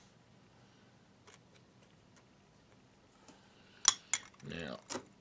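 A few faint clicks, then two sharp clicks from small hard items being handled, followed about four and a half seconds in by a short strip of masking tape pulled off its roll with a brief rasping squeal and torn off with a click.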